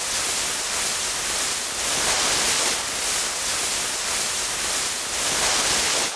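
Wind buffeting the camera microphone: a loud, rushing hiss with slow swells and a rumbling low end. It cuts out for a moment near the end.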